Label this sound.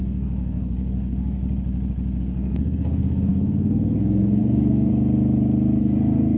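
ATV engine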